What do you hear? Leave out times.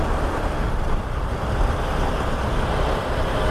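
Motorcycle on the move: steady engine note under heavy wind rush on the rider's microphone, with road traffic around.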